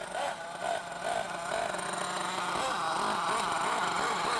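Nitro RC monster truck's small glow-fuel engine running, revving up and down again and again as the throttle is worked. Short blips come in the first half, then faster, continuous swings in pitch.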